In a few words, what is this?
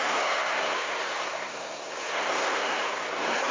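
sea waves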